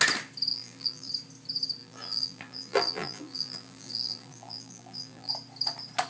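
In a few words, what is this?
cricket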